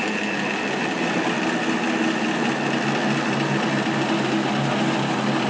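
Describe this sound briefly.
Plastic film recycling line machinery running steadily: the extruder and strand pelletizer that chops the plastic strands into pellets, a continuous motor hum.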